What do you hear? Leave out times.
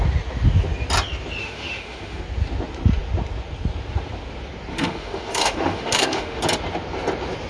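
Hand ratchet with a 10 mm socket and extension clicking in short runs as a bolt is undone, mixed with metal clinks and knocks from handling the tool.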